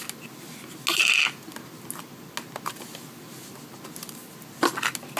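Small containers of glitter being handled and set down: scattered light clicks and knocks, with a brief louder rattle about half a second in and a few more clicks near the end.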